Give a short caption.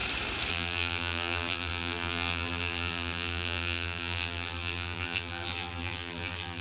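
Water sprinkling steadily from the rose of a plastic watering can onto the leaves of young seedlings.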